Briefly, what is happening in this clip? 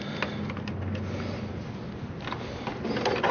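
A screwdriver backs out the screw holding an RV furnace's control board, and the board is worked loose from the furnace's metal housing. Light clicks.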